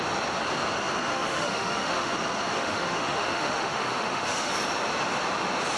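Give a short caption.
Night train rolling slowly along the rails of a ferry's enclosed train deck: a steady rumble and hiss with a faint high whine through most of it.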